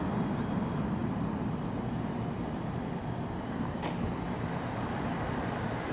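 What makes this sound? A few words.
traffic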